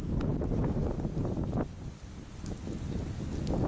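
Wind buffeting the microphone: a loud, low rumble that eases briefly a little past the middle, then builds again.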